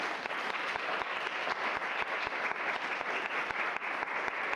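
An audience applauding steadily, many hands clapping together, starting suddenly.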